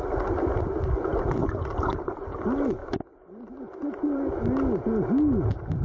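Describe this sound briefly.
Muffled rush of creek water moving around an underwater camera housing, with some gurgling bubbles.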